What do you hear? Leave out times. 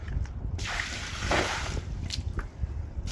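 Water splashing out of a dog's water bowl as it is emptied, in two bursts.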